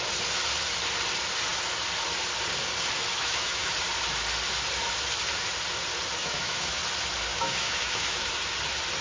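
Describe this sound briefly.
Chopped onions sizzling in hot oil in a metal pot, stirred now and then with a wooden spoon.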